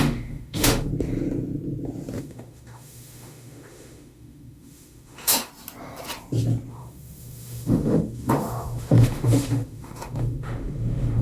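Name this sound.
elevator motor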